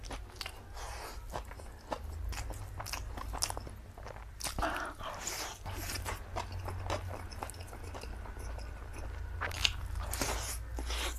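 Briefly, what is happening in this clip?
A person chewing and slurping mouthfuls of spicy black bean instant noodles eaten by hand, with wet smacking mouth noises at an irregular pace, over a steady low hum.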